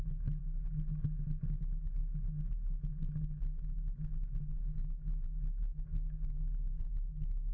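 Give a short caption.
Steady low rumble of the mountain bike rolling over a dirt and gravel trail, with wind buffeting and vibration through the handlebar-mounted camera.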